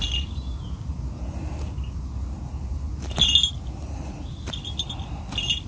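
Small falconry bells on a Harris hawk jingling in short bursts, about six times, loudest about three and a half seconds in, as the hawk shifts and plucks on its prey.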